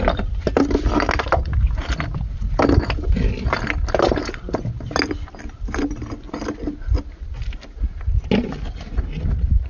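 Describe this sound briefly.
Flat stones knocking and scraping against each other as they are lifted and set by hand into a dry-stone wall: irregular clacks and clunks.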